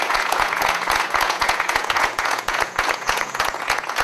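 A small crowd applauding: many hands clapping in a dense, irregular patter.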